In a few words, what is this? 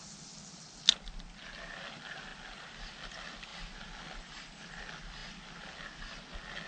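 fishing reel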